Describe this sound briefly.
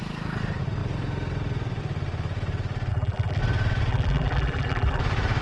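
Suzuki Gixxer 155's single-cylinder four-stroke engine and exhaust under way, the throttle rolled off and back on a few times.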